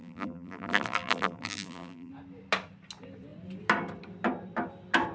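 Metal clicks and knocks of hand tools working on a drinks display fridge's sheet-metal fan housing as the condenser fan is taken off, in irregular clusters, over a steady low hum.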